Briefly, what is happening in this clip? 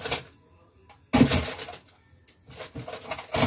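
Portable computerized embroidery machine stitching rapidly with a steady motor whine, its needle bar hammering at an even fast rhythm as it sews lettering.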